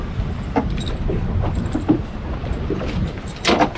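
Steady low wind and water noise on a small boat, with scattered brief clicks and rustles as a hook is worked free from a barracuda's mouth.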